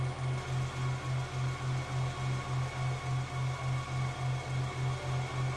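Pop-top roof of an expedition truck being raised by its lifting mechanism: a steady low mechanical hum that pulses evenly about three times a second.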